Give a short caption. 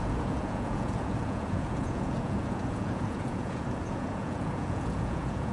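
Steady background hum of distant road traffic.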